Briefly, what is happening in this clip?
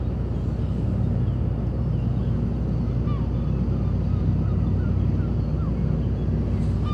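Steady low drone of ship or harbour machinery carrying across the water, with scattered short bird calls over it.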